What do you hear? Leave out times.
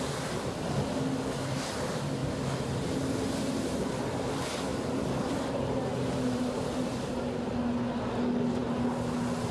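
A jet ski's engine running hard and steady, pumping water to a Flyboard. Its pitch wavers slightly, over a rush of water spray that swells briefly several times.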